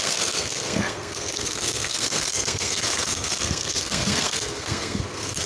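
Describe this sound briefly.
Clear plastic film wrapping crinkling and rustling in repeated bursts as it is pulled and peeled off a coil of PVC-insulated copper wire.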